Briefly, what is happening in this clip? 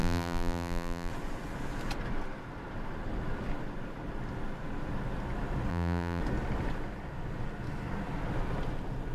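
Car cabin noise while driving: a steady low rumble of engine and road.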